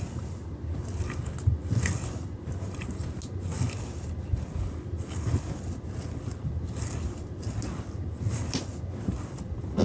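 Hands rolling glittery slime back and forth on a textured mat: a run of soft swishing strokes, about one a second, broken by a few sharp sticky clicks or pops, the loudest about nine seconds in.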